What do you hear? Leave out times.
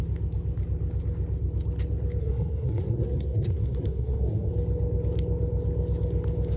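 Steady low drone of a boat's diesel engine across the water, with a constant hum and an even pulsing beat. Faint scattered clicks sound over it.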